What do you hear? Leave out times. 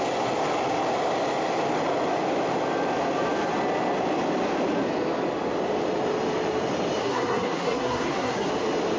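Hanshin 8000-series electric train running along the station platform.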